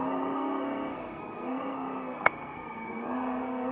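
Trophy truck's engine running under way, heard from inside the cab: it drops back about a second in and picks up again just after three seconds, with one sharp knock about two and a half seconds in.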